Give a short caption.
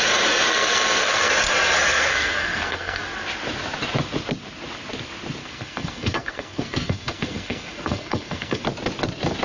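A handheld heat gun blowing steadily with a faint whine.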